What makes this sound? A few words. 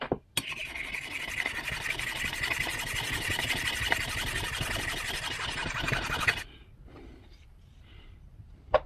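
file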